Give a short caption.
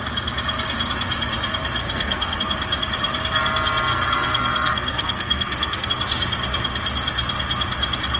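N scale switcher locomotive with a diesel engine sound, running steadily while it pulls cars, over a constant high whine.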